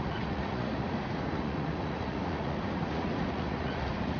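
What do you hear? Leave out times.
An empty coal train of open-top hopper cars rolling past, giving a steady noise of steel wheels on rail.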